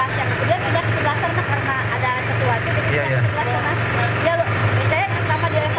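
Several people talking over one another, with a steady low motor hum running underneath.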